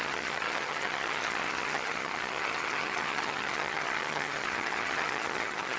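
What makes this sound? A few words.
applause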